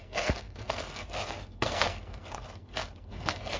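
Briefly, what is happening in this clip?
Black peppercorns being ground in a hand-twisted pepper grinder: a crackly grating sound in a run of short twists.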